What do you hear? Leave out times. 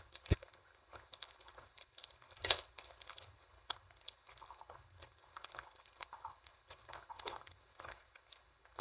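Budgerigars cracking and husking seed with their beaks at a seed dish: a quiet, rapid, irregular crackle of small clicks.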